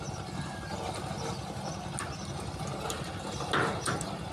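Key being worked in a padlock hung through a metal gate latch: three sharp metal clicks, the loudest a little before the end, over a steady low hum.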